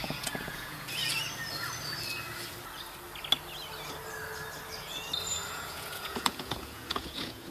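Rocks knocking and scraping together as flat stones are set by hand into a mud-mortared stone wall, a few sharp clacks with the densest run near the end. Birds chirp in the background.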